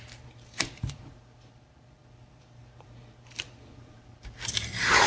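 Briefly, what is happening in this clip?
An airbrush spraying paint onto a wooden popper lure.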